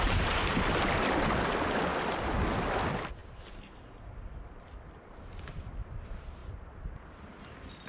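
Rushing water of creek rapids around a kayak, loud and steady, cutting off abruptly about three seconds in. A quiet stretch follows, with faint water sounds and a few small ticks.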